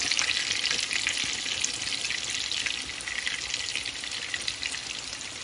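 A thin plăcintă sizzling in a frying pan, a steady hiss with small crackles throughout, as it fries on its second side.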